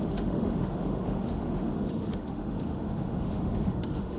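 Car driving along a paved road, heard from inside the cabin: a steady low rumble of engine and tyre noise, with a few faint clicks.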